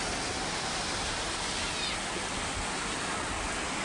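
Ocean surf breaking and washing up a sandy beach: a steady, even rushing noise.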